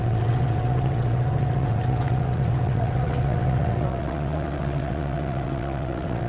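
Canal tour boat's motor running steadily with a low hum and a thin whine above it; the note changes slightly about three and a half seconds in.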